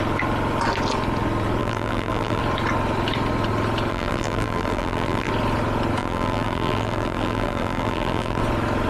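A steady mechanical hum throughout, with a few sharp clicks in the first second and fainter ticks around three seconds in, as a small solar panel is adjusted on its mounting bracket.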